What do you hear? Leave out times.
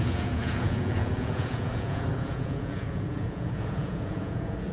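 Twin-engine widebody jet airliner passing low overhead.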